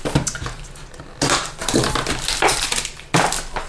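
Plastic card-pack wrapping crinkling and trading cards being handled, in several short rustles.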